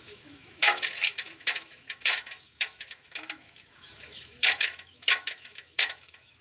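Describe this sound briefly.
Live shrimp flipping and tail-flicking in a shallow basin of water as a cast net is pulled out over them: scattered sharp flicks and wet clicks in small clusters, with the net rustling.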